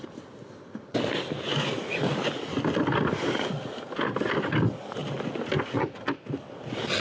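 Plastic storage case being handled in a sled: a run of plastic clicks and knocks over the rustle of snowsuit fabric and gloves, starting abruptly about half a second in. The lid is shut partway through, and the loudest knock comes near the end.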